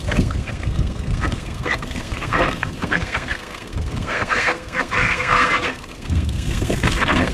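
Mountain bike descending a rocky trail at speed: tyres rolling and skipping over rock and dirt, the frame and chain clattering with many small knocks, and wind buffeting the mounted camera microphone in surges.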